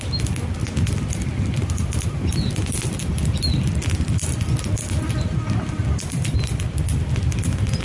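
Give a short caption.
Wood campfire crackling, with irregular sharp pops and snaps over a low steady rumble.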